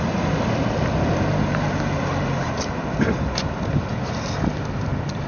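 Road traffic: a vehicle engine running with a steady low hum that fades out about halfway through, over a constant outdoor traffic hiss, with a few light clicks near the end.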